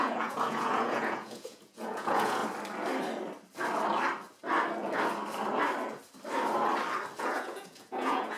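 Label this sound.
puppy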